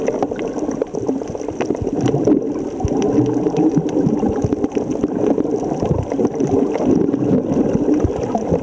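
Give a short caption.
Underwater sound picked up by a submerged camera: a steady, muffled rush and gurgle of moving water, with scattered sharp clicks throughout.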